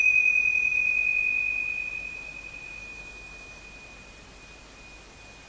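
A single high-pitched, bell-like chime tone ringing out after one strike and fading away over about four seconds.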